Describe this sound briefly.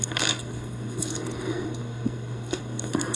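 Small hard plastic toy parts clicking and tapping as they are handled and pressed together.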